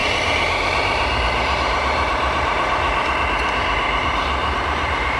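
Radio-controlled scale Volvo truck pulling a pipe-loaded trailer, running with a steady mechanical whine over a low rumble.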